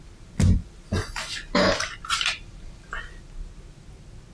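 A smartphone set down on a silicone repair mat with a single knock, followed by a couple of seconds of rustling as the phone and its charging cables are handled.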